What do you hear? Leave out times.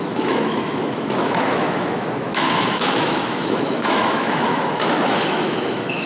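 Badminton rackets striking a shuttlecock in a rally.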